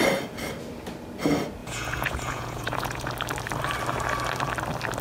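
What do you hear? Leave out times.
Thin broth sauce simmering in a stainless steel sauté pan: a steady scatter of small bubbling pops and crackles over a low, steady hum.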